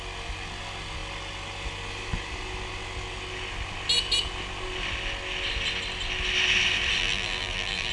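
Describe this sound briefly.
Motor scooter being ridden along a road, its engine droning steadily under a constant rumble of wind buffeting the microphone.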